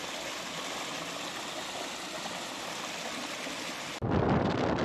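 Water gushing from a pipe outlet into a brick-lined channel and splashing over stones: a steady rushing. About a second before the end it cuts abruptly to a louder, low rumble.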